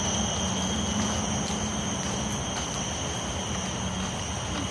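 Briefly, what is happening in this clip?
Steady, high-pitched insect drone from the surrounding forest, several pitches sounding at once.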